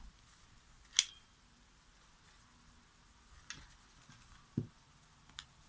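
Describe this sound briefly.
Small handheld stapler snapping shut through folded paper strips.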